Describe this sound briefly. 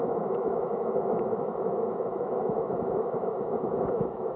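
Steady, muffled wash of river water heard underwater through a submerged camera's housing.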